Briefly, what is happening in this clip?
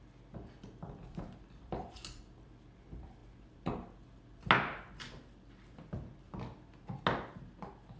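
A dog gnawing on a bone.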